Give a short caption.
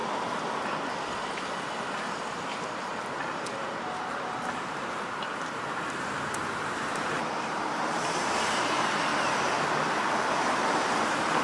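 City street traffic.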